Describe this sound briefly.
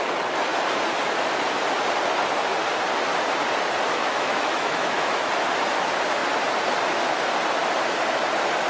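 Shallow stream rushing and splashing over boulders: a steady, even rush of water.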